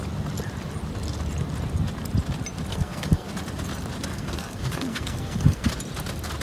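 Horse walking on soft arena dirt: faint, muffled hoofbeats over a low steady rumble, with two louder thuds about three and five and a half seconds in.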